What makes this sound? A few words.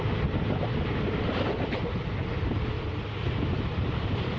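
train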